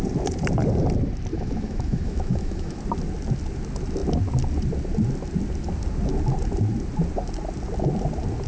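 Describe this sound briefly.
Muffled underwater sound heard through a GoPro's waterproof housing: a continuous low rumble of water movement with scattered faint clicks and pops.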